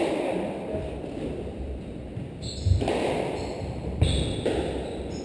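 Squash rally: several sharp hits a second or so apart as the ball is struck by rackets and smacks off the court walls, with brief high squeaks of shoes on the wooden floor.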